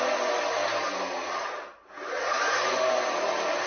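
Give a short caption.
Handy Gym portable flywheel trainer whirring as its rope is pulled out and rewound during squats: two long strokes with a short break between, the whir rising and falling in pitch within each.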